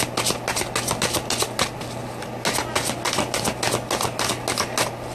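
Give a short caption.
A deck of Archangel Oracle cards being shuffled by hand.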